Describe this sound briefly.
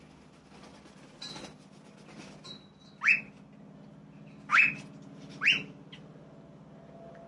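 Birds calling.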